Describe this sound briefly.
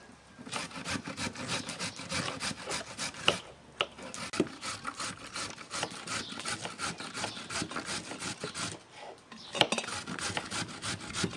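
Rustling and scraping of fresh dill and green peppers being pushed into glass jars by hand, with many quick rubbing strokes and small knocks against the glass, broken by brief pauses.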